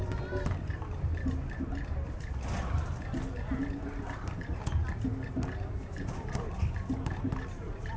Brighton Beach - Basketball and African Percussion
African percussion and basketball, summer on Brighton seafront.
8 June 2008, 15:00